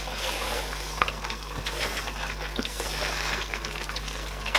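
Pot of egusi pepper soup simmering on the stove, a steady bubbling hiss, with a few light taps as chopped vegetables are tipped in off a plastic cutting board and stirred with a wooden spoon.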